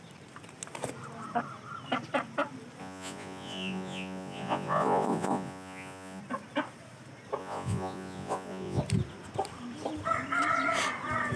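Parrot-beak Aseel chicken calling: a drawn-out call lasting about a second and a half near the end. Scattered sharp clicks come earlier, the loudest a quick pair about four and a half seconds in.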